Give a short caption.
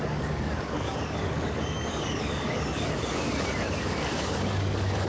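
A sailboat motoring under way: the steady low hum of its inboard engine under the rush of water along the hull and wind on the microphone.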